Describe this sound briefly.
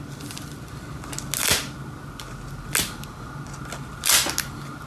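Knife packaging being opened by hand: scattered clicks, snaps and short rustles of wrapping being pulled and torn.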